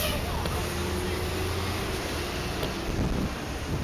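Busy city street traffic with wind buffeting the microphone: a loud, low rumble with passing vehicles.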